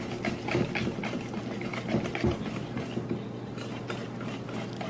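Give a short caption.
Wire whisk beating cornbread batter in a stainless steel mixing bowl, its wires clicking and scraping against the metal.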